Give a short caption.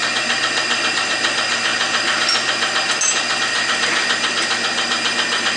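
A 14-inch bandsaw converted from wood to metal cutting.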